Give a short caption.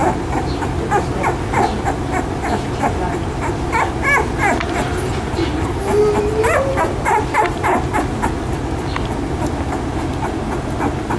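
Newborn American Bully puppies whimpering and squeaking. Runs of short, high squeaks come and go.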